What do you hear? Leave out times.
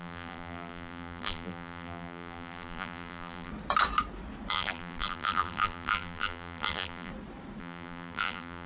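Kitchen utensils clinking and tapping against dishes or cookware in scattered light knocks, some with a short ring.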